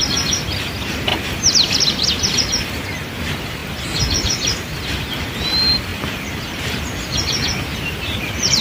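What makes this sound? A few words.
bird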